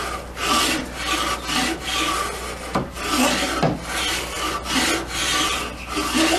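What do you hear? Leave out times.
Small hand plane shaving old paint off the wooden rebate of a door frame in repeated scraping strokes.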